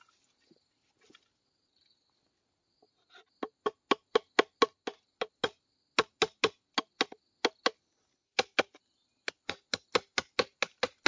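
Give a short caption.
Machete working a green bamboo tube.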